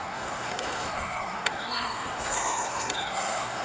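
Woodland background: a steady hiss with small birds chirping a few times, high and short, in the second half, and one sharp click about one and a half seconds in.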